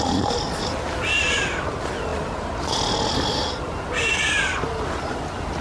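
Animal calls repeated about every one and a half seconds, alternating between two different calls.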